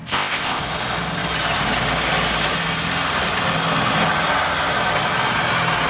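Cordless drill boring a hole down through an aluminum 3x8 header beam. After a brief stop just after the start, it cuts with a steady, loud noise under load.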